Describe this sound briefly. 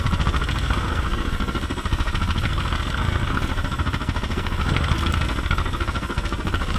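A small traditional boat's engine running steadily under way, with waves and spray splashing against the hull in a rough sea.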